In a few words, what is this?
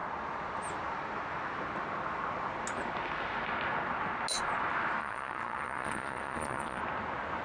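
outdoor ambience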